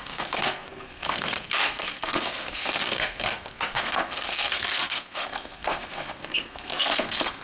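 Cardboard shipping mailer being torn open and handled as a boxed software package is pulled out: irregular tearing, crinkling and rustling, with sharp clicks and crackles throughout.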